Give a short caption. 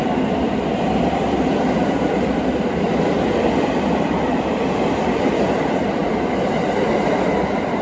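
A JR West limited express electric train pulls out of the platform.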